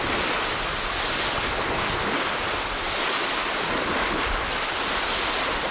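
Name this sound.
waves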